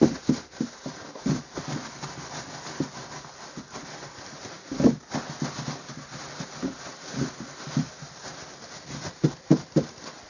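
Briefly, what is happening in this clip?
Thin plastic bag crinkling and rustling continuously as cucumbers with salt, pressed garlic and dill are shaken and kneaded inside it, with sharp crackles every so often: the salt and seasoning being mixed through the quick-salted cucumbers.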